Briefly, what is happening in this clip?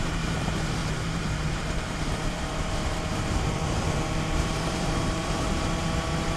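BMW S1000RR's inline-four engine running at road speed under heavy wind rush on the helmet microphone.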